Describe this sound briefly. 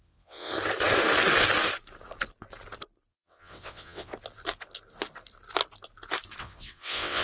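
Close-miked eating of jjajang (black-bean-sauce) instant noodles.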